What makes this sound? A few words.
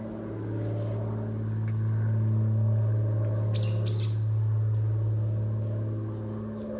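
cat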